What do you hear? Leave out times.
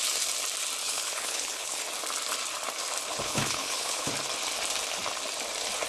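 Chopped tomatoes sizzling steadily as they hit a hot oiled pan of frying salted fish and onions.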